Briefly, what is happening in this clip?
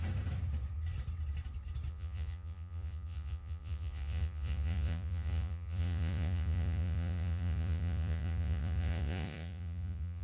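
Carbureted car engine running loud through open exhaust cutouts with a deep, steady rumble.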